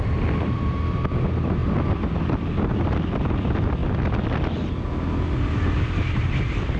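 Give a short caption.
Rental go-kart's small engine running at race speed, heard onboard under heavy wind rush on the microphone.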